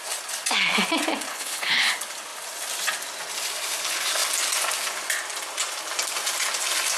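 Four eggs frying in oil in a nonstick pan, a steady sizzle with scattered clicks and scrapes of a metal spatula against the pan. A short voice sound comes about half a second in.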